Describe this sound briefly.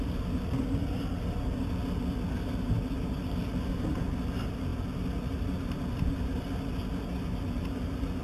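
Steady low hum with an even hiss, and a couple of faint small knocks.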